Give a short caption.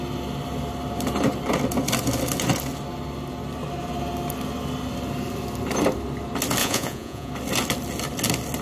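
Tracked excavator's diesel engine running steadily while a Kesla 16RH-II processor head handles logs.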